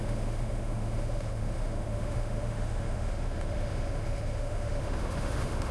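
Cessna 182's piston engine and propeller running steadily at idle, heard from inside the cabin, a low hum with little change in pitch.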